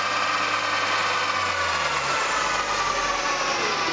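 Opel Zafira's driven wheels spinning a chassis dynamometer's rollers during a warm-up run: a steady high-pitched mechanical whine that starts slowly falling in pitch about two seconds in, as the engine note drops and the rollers coast down.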